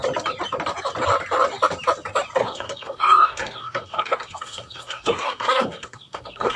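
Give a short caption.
A flock of native chickens clucking steadily while feeding, over a dense patter of beaks pecking at feed in a tray.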